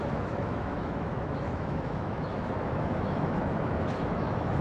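Steady urban traffic noise with a few faint, short bird chirps over it.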